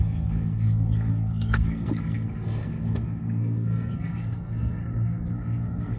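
A steady low mechanical hum, with a short sharp click about two seconds in.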